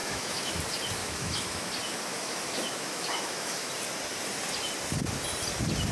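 Leafy watermelon vines rustling as they are handled and pulled, starting about five seconds in and growing louder, over a quiet garden background of a steady high hiss and short, faint bird chirps every second or so.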